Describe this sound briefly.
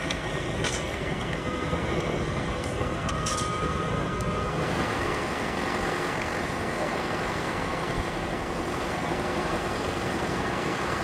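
Piston engines of Curtiss warbirds, P-40 Warhawks and P-36 Hawks, running steadily.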